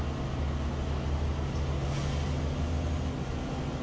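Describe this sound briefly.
Scania bus engine heard from inside the saloon, driven hard, its low drone swelling and easing several times as the bus speeds up and slows.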